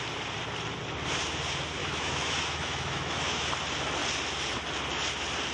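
A motorboat's engine running steadily, its low hum growing stronger about a second in, under wind rushing across the microphone.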